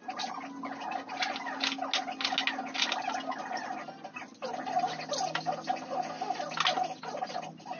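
Feathers being pulled by hand from a chicken: a run of short, irregular ripping clicks, a few louder ones about two and seven seconds in, over a faint steady hum.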